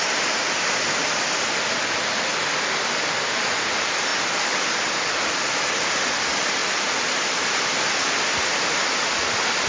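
Tall waterfall falling into a plunge pool: a steady, unbroken rush of water.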